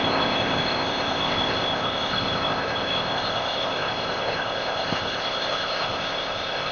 Королёв, Московская обл., Россия - Passing of suburban electric train
Steanding near the railway pedestrian crossing. Suburban electric train is passing from left to right. Warning bell is ringging all recording time. Be careful! The train can sounds very loud!
Recorded with Zoom H2n.
Московская область, Центральный федеральный округ, Россия, 2 June 2021, 14:22